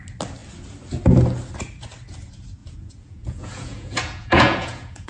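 A tarot deck being handled as cards are pulled: a handful of sharp taps and knocks of cards against the table, the loudest about a second in and again near the end.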